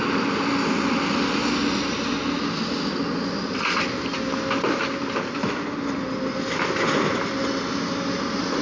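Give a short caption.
JCB crawler excavator's diesel engine running steadily under working load, with a constant droning hum.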